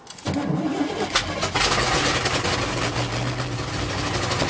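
Cold start of a 1977 GMC truck's carbureted engine: about half a second in, the starter cranks and the engine catches, then runs with a steady low note. The choke pull-off has been reset to hold more choke, and the float bowls were primed before the start.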